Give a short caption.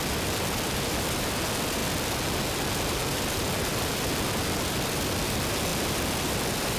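Loud, steady rush of wind buffeting an action camera mounted outside an Aeronca Chief light plane in cruising flight, with the aircraft's engine noise mixed into the hiss and no distinct engine note.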